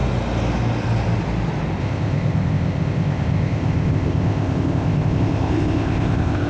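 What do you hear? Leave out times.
Road traffic passing along a street: vehicle engines and tyre noise.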